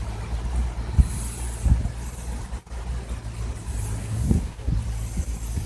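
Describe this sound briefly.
Handling noise from a handheld camera close to the microphone.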